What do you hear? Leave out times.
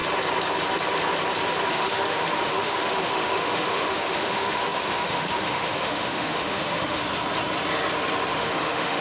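Mini electric sewing machine running steadily as it stitches cloth: a constant motor whir with a fast, even clatter of the needle.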